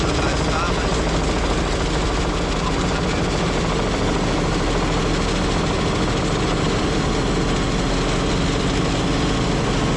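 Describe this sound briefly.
Helicopter in flight: the steady drone of rotor and engine, holding an even pitch and level throughout.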